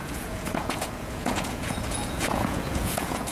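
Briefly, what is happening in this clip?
Tennis balls being struck with rackets and bouncing on the court, an irregular run of sharp knocks and thuds, with footsteps.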